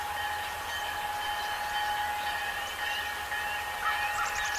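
Bell of an approaching EMD SD40-2 diesel locomotive ringing steadily over the low rumble of its engine. From about four seconds in, a bird calls several times.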